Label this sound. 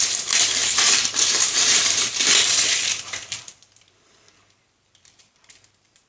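plastic bag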